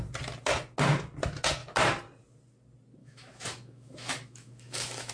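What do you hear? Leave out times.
A mini die-cutting machine and its plates being set out and handled on a craft table.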